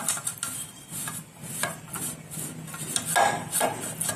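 Silicone pastry brush rubbing butter around the inside of an aluminium cake tin: soft scrubbing with scattered light taps and clinks of the brush against the metal, and a louder knock about three seconds in.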